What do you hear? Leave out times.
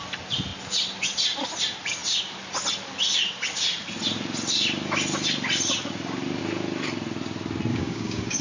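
Small birds chirping over and over in short, high-pitched chirps.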